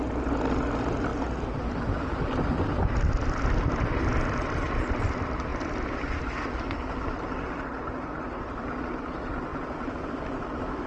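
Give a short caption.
Wind rushing over the camera microphone and mountain bike tyres rolling on a concrete track during a downhill ride.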